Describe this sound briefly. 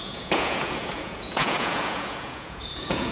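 Badminton rally.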